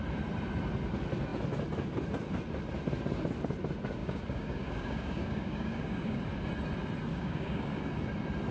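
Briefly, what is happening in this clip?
Freight train's open gondola wagons rolling past close by: a steady rumble of steel wheels on rail with the clickety-clack of wheels over rail joints, and a thin high ringing tone running through it.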